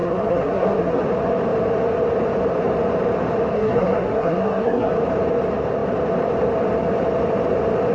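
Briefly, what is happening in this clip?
Airliner cabin noise in flight: the steady drone of the jet engines and rushing air, heard inside the cabin at a window seat, unchanging throughout.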